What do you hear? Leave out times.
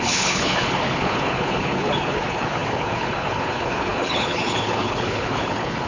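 Fukui Railway F1000-series low-floor tram running past, its electric traction motors giving a steady tone and a whine that rises slowly in pitch as it gathers speed.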